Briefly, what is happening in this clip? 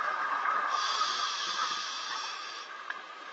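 Scuba diver breathing through a regulator underwater.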